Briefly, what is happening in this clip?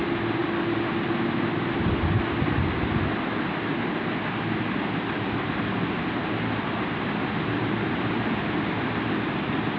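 Steady hissing room noise of the kind a running fan or air conditioner makes, even throughout.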